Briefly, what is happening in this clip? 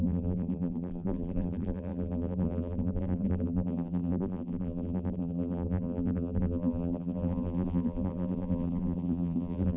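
Steady wind rush over the microphone and tyre hum of a road bicycle racing at speed in a criterium, a continuous low drone without let-up.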